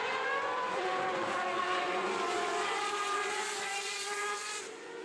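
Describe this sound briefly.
Open-wheel BOSS GP racing cars (ex-Formula 1, GP2 and Auto GP single-seaters) at race speed, their engines revving high and dropping through gear changes as they pass one after another.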